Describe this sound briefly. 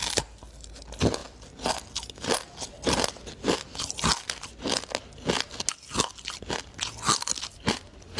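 Close-miked crunching and chewing of a clump of black sesame seeds: a dense, unbroken run of small crackling bites.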